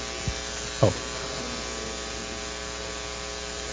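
Steady electrical mains hum with many even tones, the background of the hall's sound system, with one short spoken "oh" about a second in.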